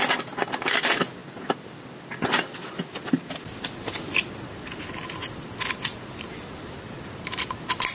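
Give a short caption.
Hand tools working a bicycle's bottom bracket and crankset: scattered metal clicks and knocks, some in short quick clusters, from a ratchet wrench turning and parts being handled.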